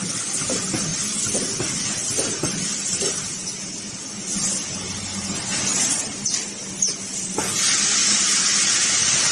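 Wire mesh resistance welding machine running: a steady electrical hum under repeated short knocks of the copper welding heads and constant hissing. A louder, sustained hiss starts about seven and a half seconds in and stops just before the end.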